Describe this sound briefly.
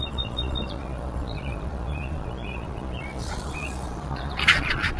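Small birds chirping and singing in many short calls, with a few brief whistled notes, over a steady low background rumble.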